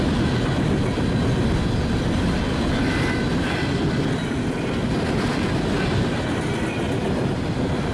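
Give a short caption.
Freight train of coal cars rolling past at speed. Steel wheels on rail make a loud, steady rush and clatter, with faint high squealing tones over it.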